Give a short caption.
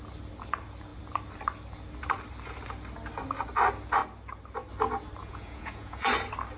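Crickets or other insects chirring steadily in the background.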